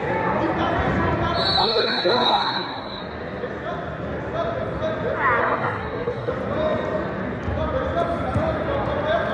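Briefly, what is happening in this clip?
Voices of spectators and coaches echoing in a school gym during a wrestling bout, with three short, high referee's whistle blasts spread through it.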